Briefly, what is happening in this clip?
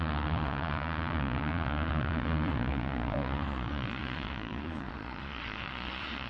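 Jet engines of a Boeing 737-800 (CFM56-7B turbofans) running during the landing rollout.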